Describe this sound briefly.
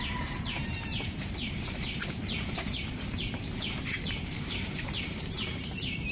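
Outdoor ambience.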